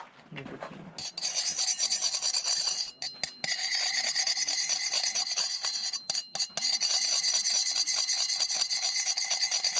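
A thin wooden stick scraping rapidly round a metal pan, rasping steadily, as white heroin is stirred into water to dissolve it. The scraping starts about one and a half seconds in and stops briefly a few times.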